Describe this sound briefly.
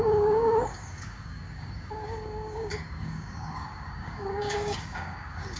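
Domestic hens calling.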